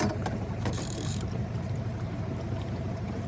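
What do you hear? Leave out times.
A small boat's motor hums steadily under the wash of a fast river.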